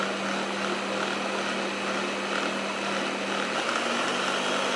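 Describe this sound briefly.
Countertop blender running on a thick mix of mashed boiled potatoes and milk.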